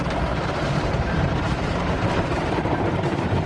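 Automatic car wash working over the car, heard from inside the cabin: a loud, steady rush of spraying water and wash machinery with a low rumble underneath.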